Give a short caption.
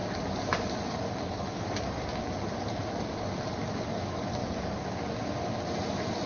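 Pork slices sizzling steadily on a hot electric grill plate, with a few sharp clicks from the kitchen scissors and tongs working the meat.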